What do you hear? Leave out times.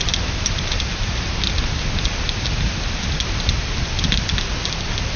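Small campfire of sticks crackling faintly, with irregular sharp pops and snaps over a low rumble.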